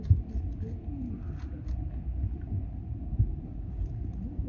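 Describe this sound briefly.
A cat chewing wet food from a plastic plate, heard as scattered small clicks over a low background rumble.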